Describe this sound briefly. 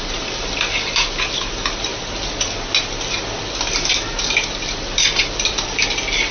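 Metal spatula scraping and tapping against a metal kadai in short, irregular clicks as a thick paste is worked into frying masala, over a faint sizzle.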